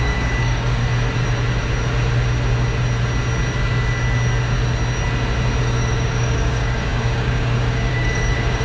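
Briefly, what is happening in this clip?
Loud, steady machinery noise of a cruise ship's engine room.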